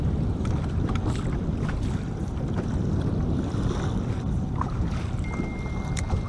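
Steady wind buffeting the microphone over choppy water against a small boat, with a few light ticks and a faint thin high tone coming in about five seconds in.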